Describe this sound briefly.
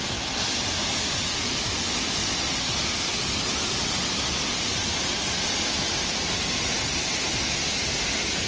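Waterfalls pouring into a rock pool, a steady, loud rush of falling water.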